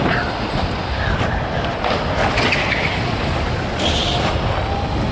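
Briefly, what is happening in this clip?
Kart engine running under load at racing speed, picked up by the onboard camera, its pitch rising and falling through the corners over a steady rush of noise.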